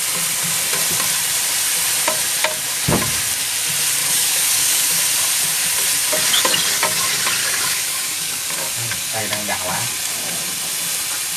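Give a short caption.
Food sizzling in a cast-iron pan over a wood fire as it is stirred with long wooden chopsticks: a steady frying hiss.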